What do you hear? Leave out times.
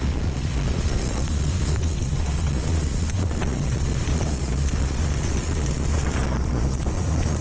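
Wind rushing over the microphone of a moving motorcycle: a steady, heavy low rumble, with the motorcycle's running and road noise underneath.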